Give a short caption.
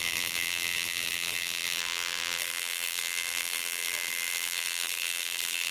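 Electric angle grinder with an abrasive disc grinding a steel square-tube frame: a steady, high-pitched hiss and whine of the disc on metal.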